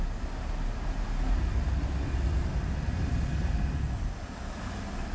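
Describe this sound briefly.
A Cruisers Yachts 50 Cantius motor yacht running past under power: a steady engine drone with the rush of its wake, heavy in the low end.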